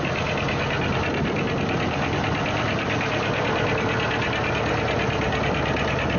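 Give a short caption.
Bolinder-Munktell BM 1052 boat engine running steadily with an even, rapid firing beat, driving the boat under way.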